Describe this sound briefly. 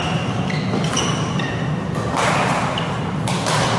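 Badminton rackets striking a shuttlecock back and forth in a doubles rally: a string of sharp, irregularly spaced hits, with short high squeaks of shoes on the court mat between them.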